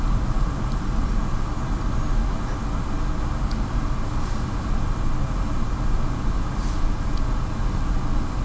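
Steady low background rumble, with a few faint clicks about three and a half and six and a half seconds in.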